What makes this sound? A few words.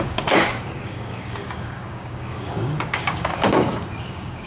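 handling noises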